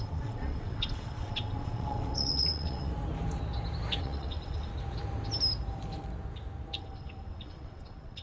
Montreal: Parc Rene Levesque (Lachine) - Parc Rene Levesque (Lachine)
equipment used: Olympus LS-10 & OKM Binaurals
birds singing at Parc Rene Levesque on the Lachine Canal